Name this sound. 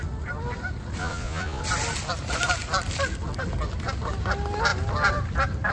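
goose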